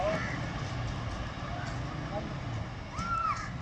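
Station platform ambience: a steady low rumble from the departing passenger train, faint voices of people, and a crow cawing twice near the end.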